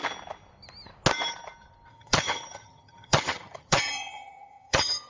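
Lone Wolf Arms LTD19 9mm pistol firing six shots of Hornady Critical Defense, about a second apart. Each shot is followed by the ring of a struck steel target.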